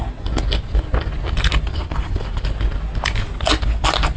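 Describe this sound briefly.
Close-miked eating: crisp crunching bites into raw green beans and steady chewing of a mouthful, a dense, irregular stream of sharp crackles and wet clicks.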